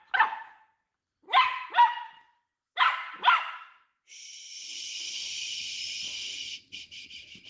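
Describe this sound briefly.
West Highland white terriers barking in play while wrestling.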